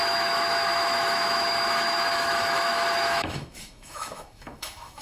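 Ash vacuum cleaner with a steel drum running steadily with a high whine, vacuuming a fireplace hearth, stopping abruptly about three and a half seconds in. Soft clicks and rustles follow.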